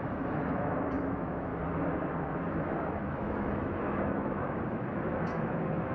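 Steady, even roar of distant engine noise with a faint low hum, with no rise or fall in level. Two brief, faint high chirps, about half a second in and near the end.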